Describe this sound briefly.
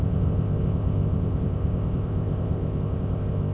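Cummins ISL straight-six diesel of a Nabi 40LFW hybrid transit bus running with a steady low rumble.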